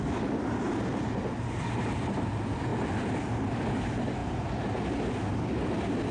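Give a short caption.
Nankai 12000 series electric train running through the station platform.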